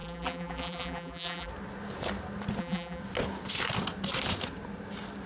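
Writing and handling noise while a problem is written out: scattered short scratches and taps, the loudest cluster a little past the middle, over a steady low hum.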